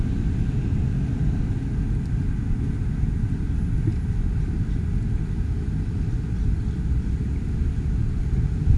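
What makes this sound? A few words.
outdoor ambience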